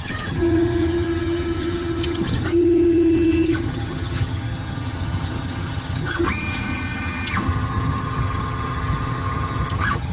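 Stepper motors of a DIY pick-and-place machine whining at steady pitches as the placement head is jogged, the note jumping to a new pitch with each new move. A short click comes as moves start and stop, and the whine is loudest for about a second a little over two seconds in.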